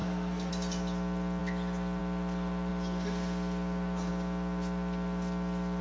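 Steady electrical hum with many overtones, holding at one pitch throughout, with a few faint clicks behind it.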